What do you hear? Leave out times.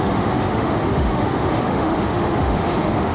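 Stream water rushing steadily and loudly close to the microphone.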